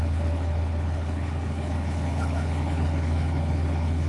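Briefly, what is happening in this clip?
Komatsu D58E crawler bulldozer's diesel engine running steadily with a strong low hum while the dozer pushes topsoil with its blade.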